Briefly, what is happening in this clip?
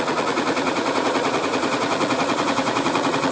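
Hotpoint Aquarius 6kg washing machine with a load of drinks cans and bricks in its turning drum, giving a loud, rapid, continuous clattering and banging.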